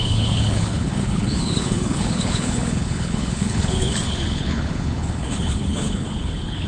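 Plastic dog-food bag crinkling as it is torn open and dry kibble poured out onto a sheet of paper, over a steady rumble of street traffic.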